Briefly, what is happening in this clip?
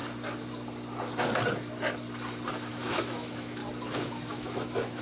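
Scissors cutting and scraping at the packing tape of a cardboard shipping box, with irregular scrapes, clicks and rustles of cardboard and paper as the flaps are pulled open. A faint steady hum lies underneath.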